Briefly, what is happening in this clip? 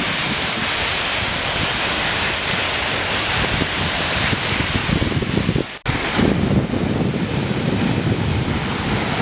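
Flash flood rushing down a canyon wash: muddy floodwater thick with hail churns in a steady, continuous roar.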